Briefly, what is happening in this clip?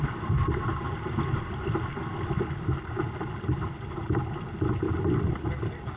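Water lapping and splashing against the hulls of a twin-kayak catamaran under sail, with irregular small knocks and wind noise on the microphone.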